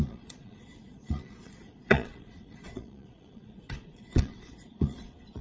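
Wooden rolling pin knocking against a stone countertop while naan dough is rolled out: a string of short, irregular knocks, one or two a second, the loudest about one and a half seconds in.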